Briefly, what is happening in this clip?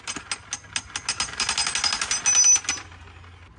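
Electric jackhammer pounding the steel drive cap of a 1¼-inch sandpoint well pipe to drive it into the ground.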